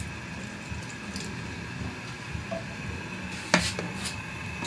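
A pot of malunggay soup simmering with a steady low bubbling, while a metal ladle clinks against the pot a few times, most sharply a little before the end.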